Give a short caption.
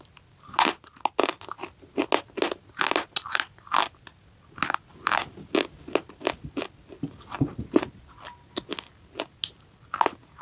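A person crunching and chewing pieces of baked red clay.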